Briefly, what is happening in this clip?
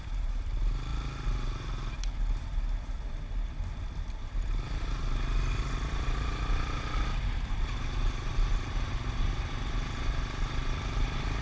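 Yamaha Sniper 150's single-cylinder four-stroke engine running while the motorcycle is ridden, its pitch rising and falling several times as the rider speeds up and eases off. Wind rumble sits underneath on the handlebar-mounted camera's microphone.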